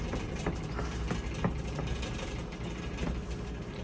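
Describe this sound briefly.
Metal spoons clinking now and then against ceramic soup bowls, a few faint short clicks, over a low steady hum.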